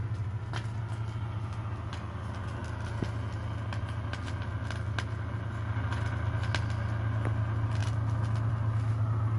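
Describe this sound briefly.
Vinyl LP playing on a turntable, the stylus riding the groove with scattered surface crackle and clicks.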